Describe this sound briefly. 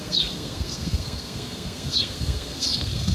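Outdoor ambience with birds giving short high chirps now and then.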